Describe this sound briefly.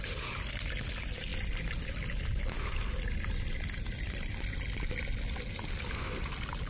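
Borewell water pouring out of a pipe outlet and splashing over rocks and the ground in a steady rush.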